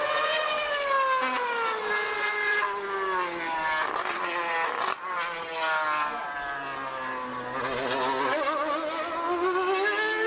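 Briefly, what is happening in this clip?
2013 Mercedes Formula One car's 2.4-litre V8 screaming at high revs on track.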